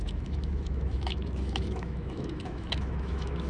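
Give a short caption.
A wolfdog puppy chewing a whole raw fish, with wet gnawing and a quick run of sharp crunching cracks as its teeth work through the bones.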